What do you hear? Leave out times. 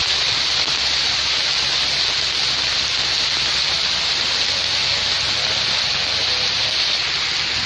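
Steady rainfall, an even hiss with no let-up.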